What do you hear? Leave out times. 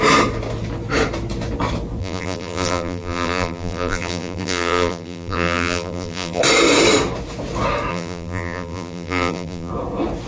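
A man breathing out sharply through his nose and mouth while he wipes shampoo and water from his face with a towel.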